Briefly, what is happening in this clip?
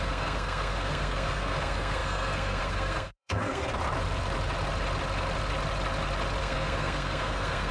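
Truck engine idling steadily.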